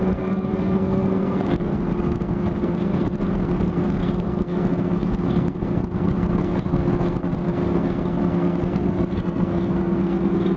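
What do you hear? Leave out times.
Sport bike engine running at a steady cruise, heard from the rider's own bike, with wind noise on the microphone.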